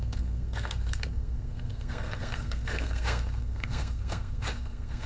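A granola sample packet crinkling and crackling as it is handled and opened: a string of small, irregular crackles.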